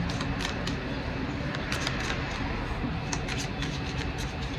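A deck of tarot cards being shuffled by hand: irregular soft flicks and snaps of card edges, over a steady low hum.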